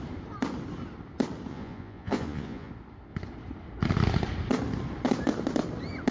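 Aerial fireworks bursting with sharp bangs. Single reports come about a second apart at first, then a quick run of bangs follows in the second half.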